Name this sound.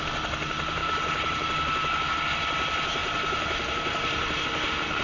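helicopter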